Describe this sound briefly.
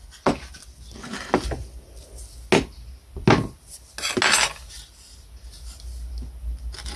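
Screwdriver and knife blade scraping and prying old punched-out chips out of the slot in a hole punch's wooden base: irregular scrapes and sharp knocks of steel on wood.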